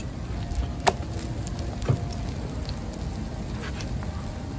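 A few sharp metal clicks and knocks of tongs and hotteok presses against a griddle, the loudest about a second in, over steady low background noise.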